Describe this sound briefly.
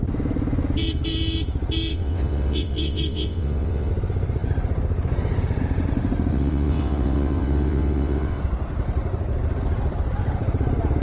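Motorcycle engine and exhaust running under way, heard close up from the rider's own bike.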